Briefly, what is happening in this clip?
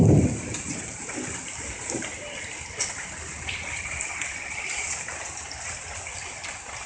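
Heavy thunderstorm: three long rolls of thunder.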